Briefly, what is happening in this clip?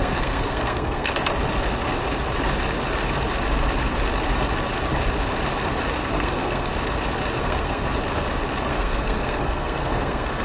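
Steady road and engine noise inside the cabin of an Isuzu MU-X driving on a rain-wet highway, with the tyres hissing on the wet road surface.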